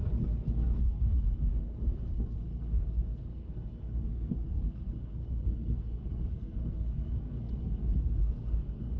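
Cabin noise of a Jeju Air Boeing 737 taxiing on the ground: a steady low rumble from the jet engines and rolling airframe, with a faint steady high whine above it.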